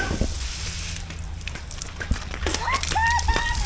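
Water from an outdoor shower spraying and splashing onto the pebble basin below it, a steady patter, with a sharp click at the very start and a child's short calls about three seconds in.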